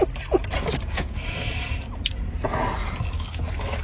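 Soft eating sounds: chewing and the rustle and scrape of paper food packaging, over a steady low hum, with a few small clicks.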